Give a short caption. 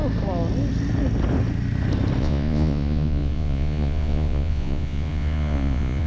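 Large twin-cylinder adventure motorcycle's engine running under way with wind rush, the engine note rising and falling with the throttle through the bends.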